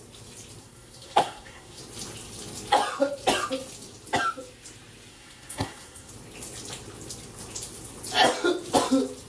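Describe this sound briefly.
A man coughing again and again in short fits from a bug in his throat, over the steady hiss of a running shower.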